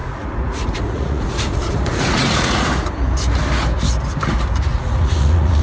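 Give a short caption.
Handling noise.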